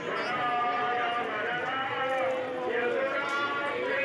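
Many overlapping voices of a crowd, among them long held, wavering notes like women singing together.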